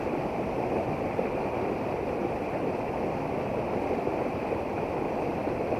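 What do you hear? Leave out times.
Shallow river rushing over rocks and riffles: a steady, even flow of water noise.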